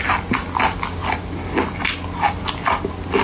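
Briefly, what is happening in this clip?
Chewing and biting on braised chicken feet.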